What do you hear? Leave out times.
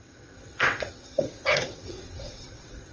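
Wooden rolling pin rolling out thin flour dough on a round wooden board: a soft low rubbing, broken by a few sharp wooden knocks and taps of the pin on the board.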